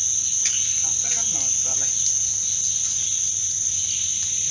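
Steady high-pitched chorus of night insects, with faint voices in the background.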